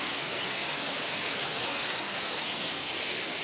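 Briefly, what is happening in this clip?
Steady, even rushing of a 50 m two-tier waterfall falling onto rock.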